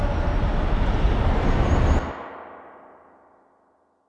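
The closing of a slowed-down, heavily reverbed pop ballad: the last sung note and chord blur into a reverb wash with deep bass, which drops off sharply about two seconds in and fades away to silence.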